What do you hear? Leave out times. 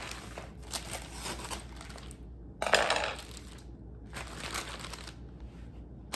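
Plastic flower sleeve crinkling and scissors snipping tulip stems.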